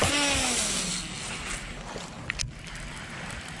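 Baitcasting reel's spool spinning out on a cast, a whir whose pitch falls over about a second as the spool slows. A single sharp click about two and a half seconds in.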